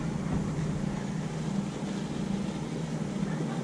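Boat motor running steadily at low speed, a constant low hum over a noisy hiss.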